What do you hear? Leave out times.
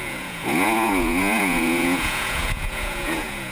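Honda CRF250R motocross bike's four-stroke single-cylinder engine revving hard.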